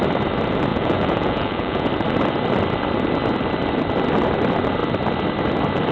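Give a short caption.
A model aeroplane's motor and propeller running steadily in flight, mixed with wind rush, heard close up from a camera mounted on the airframe, with a thin high whine held throughout.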